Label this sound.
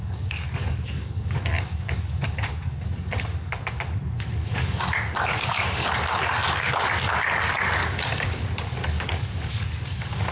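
applause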